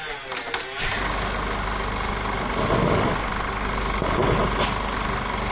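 Film projector running with a steady rapid mechanical clatter and whir, opening with a few sharp clicks about half a second in, as the sound of a channel logo.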